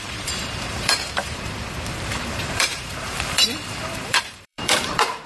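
Branches of a fallen tree being chopped by hand: a blade strikes the wood in about nine sharp, irregular blows, some coming in quick pairs near the end.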